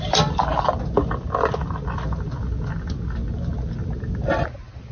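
A sharp metal clink about a third of a second in, then a few lighter knocks, as a metal pot is tipped and liquid is poured in a thin stream into an enamel mug. A low steady rumble sits underneath and cuts off suddenly near the end.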